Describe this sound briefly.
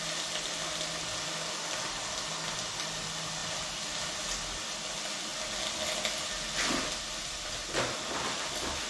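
Leek frying in coconut fat in a pot, a steady sizzle with a few short louder crackles now and then.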